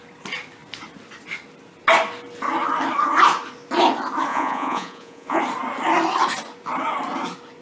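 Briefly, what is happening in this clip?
Yorkshire terrier puppies growling and barking in rough play as they wrestle and tug at toys.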